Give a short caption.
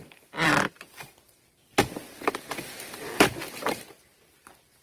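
A dodos, a chisel blade on a long pole, chopping into the frond bases of a low oil palm to free the fruit bunches.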